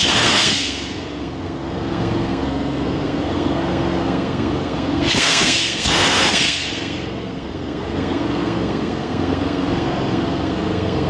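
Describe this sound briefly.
Steam blasting from the drain taps under steam-jacketed kadhai pans as they are opened. There are four short, loud hisses in two pairs, each dying away quickly, over the steady hum of the running steam plant.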